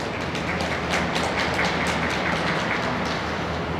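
Audience clapping: many scattered hand claps that start just after the skater's final pose and die away after about three seconds, over a steady low hum.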